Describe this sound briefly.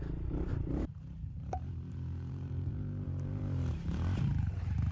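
Mini dirt bike engine revving hard under load as it climbs a steep hill.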